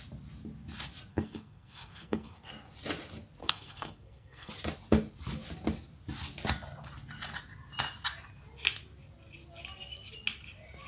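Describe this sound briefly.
Hands kneading soft donut dough in a bowl.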